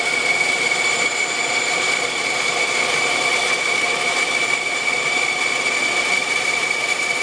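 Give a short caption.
Band saw running and resawing a wooden board lengthwise, the blade cutting through the wood with a steady high whine.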